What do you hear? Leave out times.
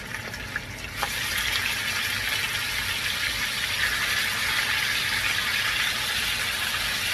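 Pork pieces frying in hot oil in a wok.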